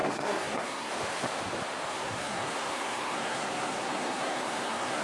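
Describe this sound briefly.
Sea surf breaking and washing over shoreline rocks, a steady rushing hiss.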